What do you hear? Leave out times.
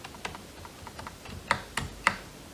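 Mechanical keyboard's large stabilized keys being pressed one at a time, a dozen or so sharp clacks at an uneven pace, some in quick pairs. The stabilizers have just been lubed with dielectric grease around the wire to stop them rattling.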